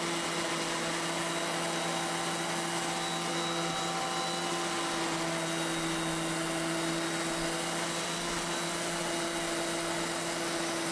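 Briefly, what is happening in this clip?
Electric random orbital sander running steadily as it sands an epoxy-coated fiberglass roof, a constant hum with a high whine whose pitch shifts slightly a few times as the pressure on the pad changes.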